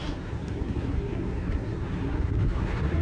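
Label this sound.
wind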